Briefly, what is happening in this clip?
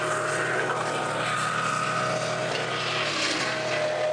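Wolfe Ridge 35 HO log splitter running under work: its gas engine and hydraulic pump running steadily while ash rounds are split.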